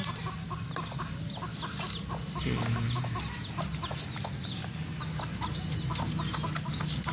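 Hens clucking, with a short high chirp repeating about every second and a half. Light clicks of a small knife cutting torch ginger flower stalk run through it.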